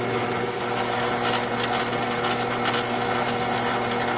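Metal lathe running at a steady speed, its motor and spindle giving a constant hum, while a parting tool cuts off the spinning workpiece.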